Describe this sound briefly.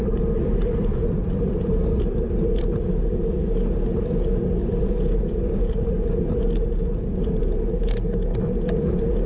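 Wind rushing over a camera on a road bike moving at about 40 km/h, with the tyres clattering over brick paving.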